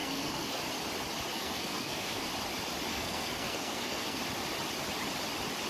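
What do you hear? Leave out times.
Steady, even rush of river water pouring over rocks and down a waterfall.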